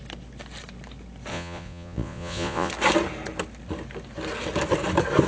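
Plastic zip bags of soft-plastic fishing lures rustling and crinkling as they are handled, with scattered clicks and taps. The rustling picks up about one and a half seconds in.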